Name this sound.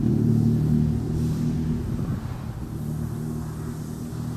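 vehicle engine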